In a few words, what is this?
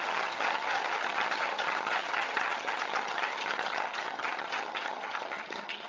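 applause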